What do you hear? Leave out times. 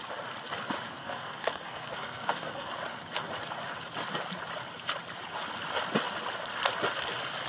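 A swimmer's front-crawl strokes splashing in lake water, irregular splashes over a steady wash of water, growing louder as the swimmer comes closer.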